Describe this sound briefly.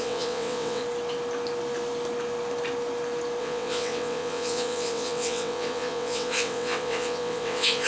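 Eating sounds of fried chicken: scattered soft crunches and wet mouth clicks of chewing and of meat being pulled off the bone, over a steady faint tone.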